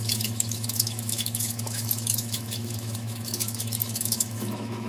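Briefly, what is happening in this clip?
Dishes being washed by hand in a stainless steel sink.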